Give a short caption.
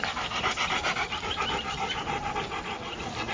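A Rottweiler panting hard with its tongue out, a rapid, even run of breaths.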